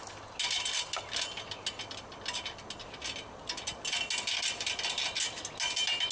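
Irregular clusters of sharp metallic clicks and clinks from climbing gear and a metal ladder as someone climbs it.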